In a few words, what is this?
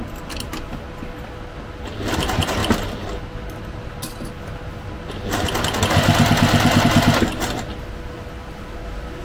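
sewing machine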